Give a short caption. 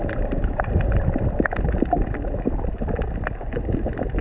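Muffled underwater ambience: a dense low rumble with constant faint crackling clicks and a few brief gurgles.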